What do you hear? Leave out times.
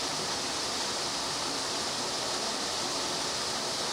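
Steady, even rushing background noise with no distinct sounds standing out.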